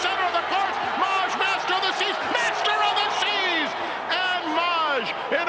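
A male race caller's fast, excited, high-pitched commentary calling a close horse-race finish, over a steady noisy haze of crowd sound.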